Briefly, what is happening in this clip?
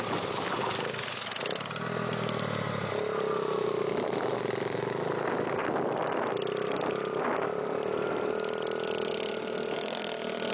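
Small motorbike engine running steadily while riding along a dirt track, mixed with a rushing noise.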